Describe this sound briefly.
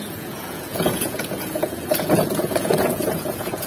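Irregular rattling, knocking and rustling while riding a bicycle pedicab over a concrete street, picked up by a phone riding in a sling bag.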